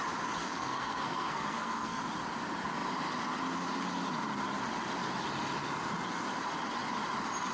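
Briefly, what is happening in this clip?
Steady road traffic on wet asphalt.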